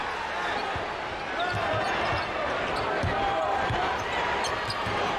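A basketball bounced on the hardwood court, a few irregular thumps, over the steady murmur of the arena crowd.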